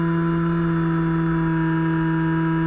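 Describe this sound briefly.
Brushless electric motor and pusher propeller of a Finwing Penguin RC plane whining steadily in flight.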